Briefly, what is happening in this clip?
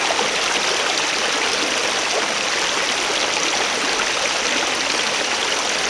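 Shallow stream of water running steadily over a muddy bed, a constant even rush with no pauses.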